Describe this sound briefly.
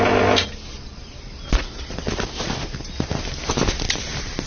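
Awelco Mig One flux-core MIG welder humming steadily at mains frequency while idle after a weld.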